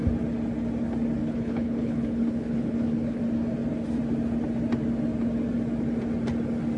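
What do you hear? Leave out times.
Steady machine hum with a few faint clicks.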